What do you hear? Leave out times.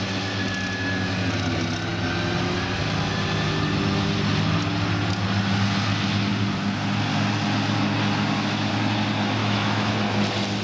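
New Holland tractors' diesel engines running under load with their disc mowers cutting grass, a steady mechanical drone.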